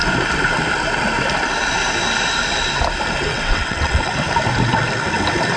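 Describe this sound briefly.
Underwater sound of a scuba dive: a steady wash of bubbling, gurgling water and hiss, with a faint steady hum under it.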